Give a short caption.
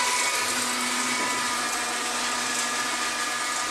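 Tractor engine and the PTO-driven flail rotor of a Hayes 2.4 m flail mower running steadily while cutting thick, long wetland grass, with a steady hum of several tones.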